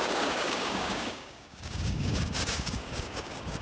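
Shallow seawater washing and fizzing over the sand for about a second and a half. After a brief drop, a low rumble with scattered crackles follows.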